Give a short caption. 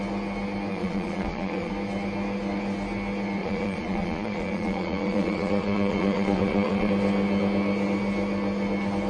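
Bosch MUM58L20 stand mixer's motor switching on and running with a steady hum, its kneading hook working a butter-and-flour shortbread dough in the stainless-steel bowl, likely at speed setting 4. The machine runs quietly.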